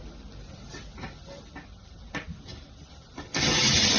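Light clicks and taps of a bare copper wire coil and a small battery-and-magnet assembly being handled on a table. Near the end, a loud, steady hissing rattle suddenly starts.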